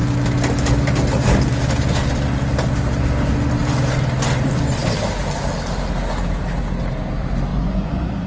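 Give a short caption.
A heavy machine's engine runs steadily under load while a chain drags a thick bundle of cables and wiring out of a bus's underfloor bay, with repeated cracks and snaps as wires and brackets tear loose and scrape.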